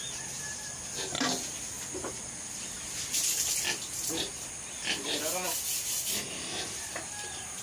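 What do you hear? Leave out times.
Native pigs grunting in short, scattered calls.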